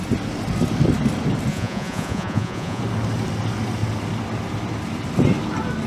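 Classic Jaguar's engine running at low speed as the car rolls slowly past, a steady low hum, with gusts of wind on the microphone.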